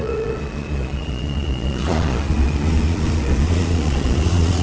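An R160 subway car's two-note descending door chime, then the doors bang shut about two seconds in. The train's low rumble grows louder as it begins to pull out.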